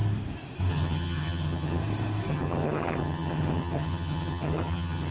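Crane's engine running with a steady low hum that dips briefly just under half a second in, with a few sharp knocks and clanks from about two and a half seconds in.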